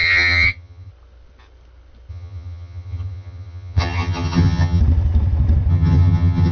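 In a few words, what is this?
vehicle engine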